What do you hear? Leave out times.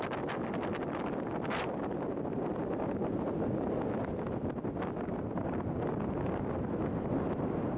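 Steady wind buffeting the microphone, heaviest in the low range.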